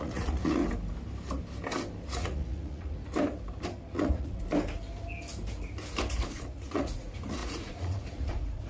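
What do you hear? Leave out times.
Paper poster being poked with a pointed tool and torn open by hand.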